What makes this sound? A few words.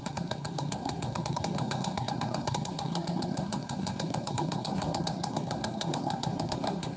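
motorcycle engine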